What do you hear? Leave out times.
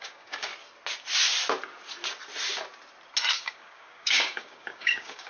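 Clamps being handled and fitted onto wooden boards: scattered clanks and knocks of a rusty steel screw clamp and a spring clamp against the wood.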